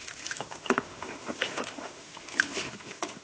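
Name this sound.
bathwater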